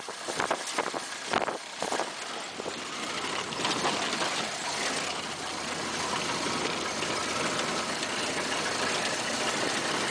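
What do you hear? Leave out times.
Ford Model A's four-cylinder engine running steadily while the car drives along a dirt track.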